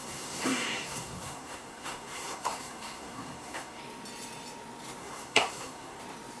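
Kitchen knife slicing a green apple on a wooden cutting board: the blade scrapes through the fruit and knocks against the board a handful of times, the sharpest knock about five and a half seconds in.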